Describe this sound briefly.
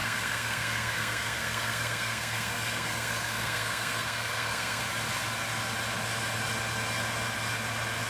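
John Deere combine harvester and John Deere tractor running together at work: a steady low engine drone with a steady higher machinery whine over it, as the combine harvests barley and unloads grain into the tractor's trailer on the move.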